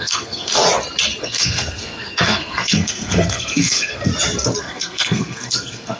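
Close-mic eating sounds: irregular wet smacks and clicks of people chewing rice and fish, with fingers mixing rice on plates.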